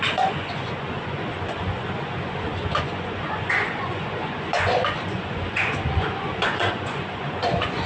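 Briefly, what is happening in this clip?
A steel serving spoon clinking and scraping against a steel plate and a pressure cooker while soft khichdi is scooped and spread.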